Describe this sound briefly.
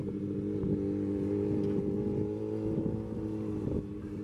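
Motorcycle engine running at low revs as the bike is ridden through slow turns.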